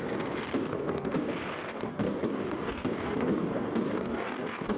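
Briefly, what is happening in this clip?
Aerial fireworks shells bursting in quick succession.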